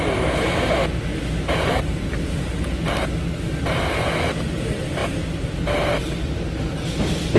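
FM static hiss from a Timex T618T clock radio's speaker as its tuner steps between stations. The hiss changes abruptly with each step.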